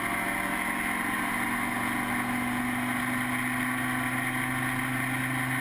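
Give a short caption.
Race car's rotary engine (an IT7-class Mazda RX-7) running hard at high revs.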